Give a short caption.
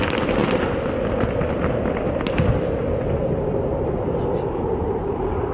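Aerial fireworks.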